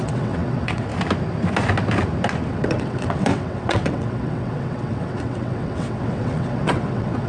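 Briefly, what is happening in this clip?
Bottom cover of an ASUS TUF FX505D laptop being pried off with a plastic card: its plastic clips click and snap loose one after another, with short scrapes of the card along the seam.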